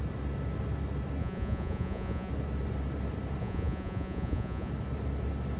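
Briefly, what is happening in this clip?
Helicopter in flight, heard from inside the cabin: a loud, steady drone of rotor and engine noise, with a faint steady high whine above it.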